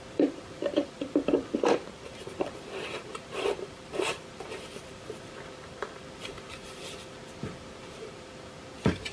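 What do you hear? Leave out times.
Plastic parts of a Kärcher spray bottle and wiper being handled and put together.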